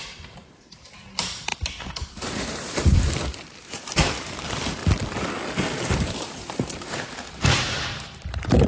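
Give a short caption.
Keys and metal mailbox and parcel-locker doors handled: a string of clunks and clicks. Later come denser rustling and knocks as plastic mailer packages are pulled out of the locker and carried.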